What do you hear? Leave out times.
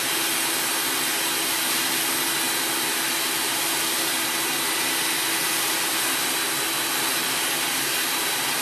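Shop vac running the suction of a Squeaky Clean MK3 record-cleaning machine's vacuum arm, pulling rinse water off a record.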